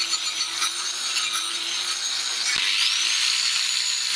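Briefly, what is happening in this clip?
Angle grinder with a wire cup brush scouring rust off steel parts, its motor running steadily under the scratchy hiss of the brush on metal.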